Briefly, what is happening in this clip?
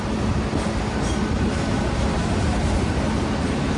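Mumbai suburban local electric train running into a station, its wheels knocking over rail joints and points.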